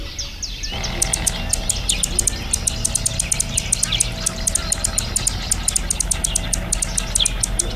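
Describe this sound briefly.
Small birds chirping and twittering in quick high trills.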